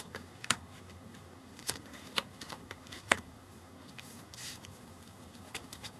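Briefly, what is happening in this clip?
Tarot cards being picked up and laid down one after another on a table mat: irregular sharp snaps and light taps of card stock, some in quick little clusters.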